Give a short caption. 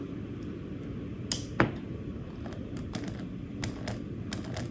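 Home-built axial flux motor stuttering on its driver board.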